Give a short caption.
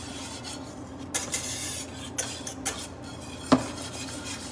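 Wire whisk scraping steadily around a steel sauté pan as butter is whisked into a beurre rouge (red wine butter sauce) to emulsify it, over a low steady hum.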